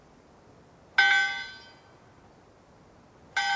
Trèves, France - The bell and Lola
Early on the morning, I recorded the bell. It was a so bad bad bell that I called it the cauldron ! Lola, a small dog, came to see the recorder and after came to see my breakfast (if it was good ?). The Trevezel, the river very near, makes noise, but I really wanted to record the bell that ringed all night as I was trying to sleep, and two times every hour please !
(And Lola had brakfast ;-)